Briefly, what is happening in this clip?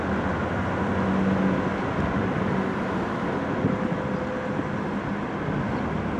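Steady road and wind noise of a car driving slowly, with a distant outdoor warning siren heard faintly.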